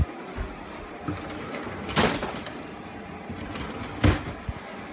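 Two sharp knocks about two seconds apart, the second the louder, followed by a smaller knock, over faint handling noise.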